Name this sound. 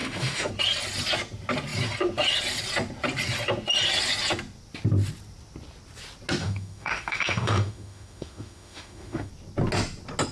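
hand plane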